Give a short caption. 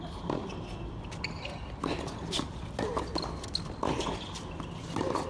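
Tennis rally: irregular sharp pops of racket strikes and ball bounces, with players' footsteps on the court.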